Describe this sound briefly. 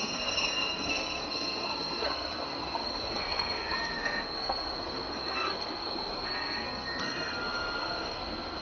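A gull calling in short runs of high cries over the steady rush of a stream.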